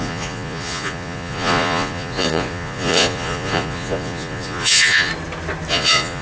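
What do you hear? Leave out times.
Knife and fork clinking and scraping on china plates while eating.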